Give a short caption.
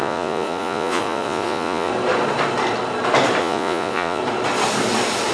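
Fish-portion processing line running: a steady clatter of conveyor belts and machinery.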